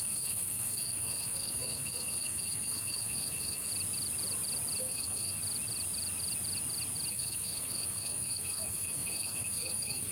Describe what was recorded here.
Sound of insects, Frogs chirping, Dog chirping, Zoom H2n MS+XY